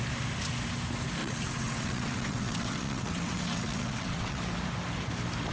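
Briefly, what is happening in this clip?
A steady low mechanical hum under an even hiss, with a few faint clicks.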